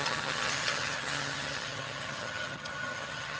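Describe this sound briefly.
Metrolink commuter train pulling away, its EMD F59PH diesel locomotive's engine and the wheels on the rails fading steadily as it recedes. A thin high wheel tone and a few clicks from rail joints sound through it.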